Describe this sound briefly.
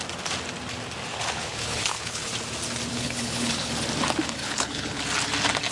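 Jeep Wrangler running as it drives over rough, frozen ground, with a steady engine note under constant crackling and popping from the tyres.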